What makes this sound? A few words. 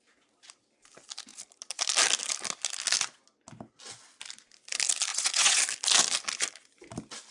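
card pack wrapper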